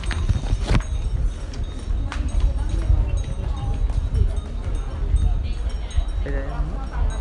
Soundscapes > Urban
Bell Sounds, Temple in Bangkok, Thailand (Feb 23, 2019)
Metal bell sounds recorded in a temple environment in Bangkok, Thailand. Includes surrounding temple ambiance.